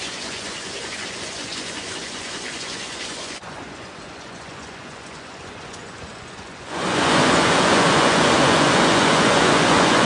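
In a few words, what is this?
creek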